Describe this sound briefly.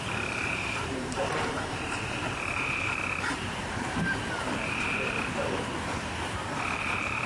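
Frogs calling in a repeated chorus.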